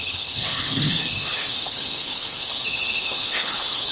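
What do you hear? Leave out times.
Amazon rainforest insect chorus: a steady high-pitched buzzing hiss, with short chirps repeating at an even pace and scattered short harsh bird calls.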